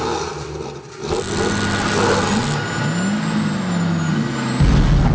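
Car engine revving, its pitch rising and falling, with a heavy low boom coming in suddenly about four and a half seconds in.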